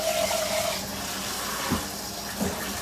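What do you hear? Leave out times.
Kitchen faucet running into a sink while a blender jar is washed by hand, with a few sharp knocks scattered through.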